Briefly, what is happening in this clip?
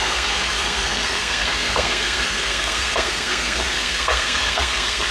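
Hot oil sizzling steadily in a frying pan as spoonfuls of seasoned fish-egg (roe) mixture fry.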